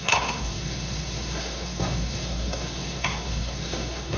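Diced vegetables (carrot, peas, corn, red pepper) sizzling steadily in a hot aluminium pan, with a few sharp knocks and scrapes of a plastic spoon against the pan as they are stirred, one a moment in and two more past the two-and-a-half-second mark.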